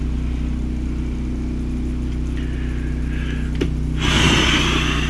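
Steady low mechanical hum, with a single click shortly before four seconds in and then a short harsh rushing noise over the last second or so.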